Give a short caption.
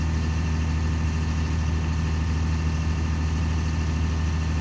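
Ashok Leyland diesel engine idling steadily, heard from the driver's cab.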